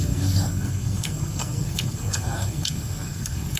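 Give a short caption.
Chewing and lip-smacking on braised pork leg.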